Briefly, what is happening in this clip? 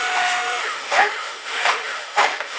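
Hand-held stick blender crushing ice in a tall plastic beaker: its motor whine repeatedly dips and recovers in pitch as the blade bogs on the ice, with sharp cracks of ice chunks hitting the blade and beaker.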